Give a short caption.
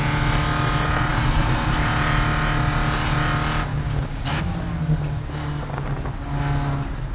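Porsche 944 Spec race car's four-cylinder engine heard from inside the cockpit while braking for a corner.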